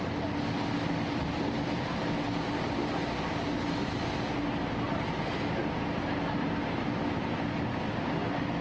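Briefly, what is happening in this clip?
Steady running noise inside a 12-series passenger coach (SuHaFu 12) moving along the track. Under it runs the constant drone of the coach's underfloor diesel generator engine.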